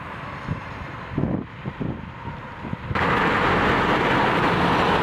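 Outdoor background noise, low and rumbling at first. Just past halfway it cuts abruptly to a louder, steady hiss.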